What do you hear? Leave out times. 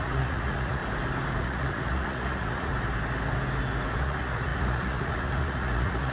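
Steady low hum and hiss of background room noise, unchanging throughout.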